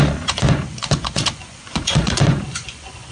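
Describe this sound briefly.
Keys typed on a compact USB keyboard to enter a login. The keystrokes are heavy and clacking, in two short bursts.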